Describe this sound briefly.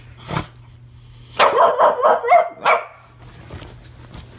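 A puppy growling and giving play barks in about five bursts as it wrestles with a person's hands, over a steady low hum.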